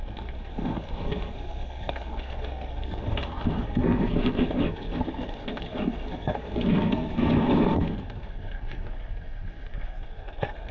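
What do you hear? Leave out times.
Muffled underwater noise as a diver swims.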